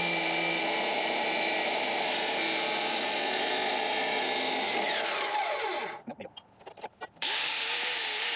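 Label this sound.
power saw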